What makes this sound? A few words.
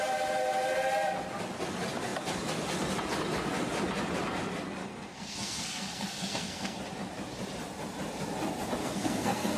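steam locomotive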